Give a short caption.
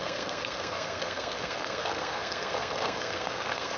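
Rabbit meat sizzling steadily in a clay pot over a wood fire, with a wooden spatula stirring and scraping against the pot now and then.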